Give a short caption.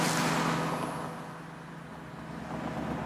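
Road traffic passing.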